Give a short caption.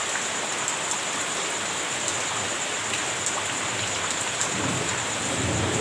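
Steady heavy rain with scattered drops ticking on nearby surfaces.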